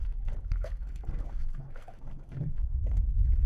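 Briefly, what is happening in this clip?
Water splashing and sloshing right beside a sit-on-top fishing kayak as a small jack cravalle is hauled in on the line, in many short irregular splashes.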